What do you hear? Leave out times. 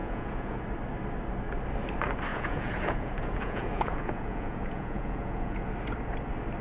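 Steady background noise with a low hum, broken by a few light taps and scrapes from the wooden ruler and pencil on paper.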